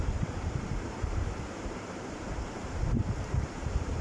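Low rumbling handling noise on the microphone over a pan of simmering kofta gravy, with irregular muffled knocks and one louder knock about three seconds in as a spatula goes into the pan.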